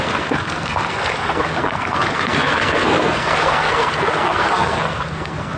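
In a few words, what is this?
waves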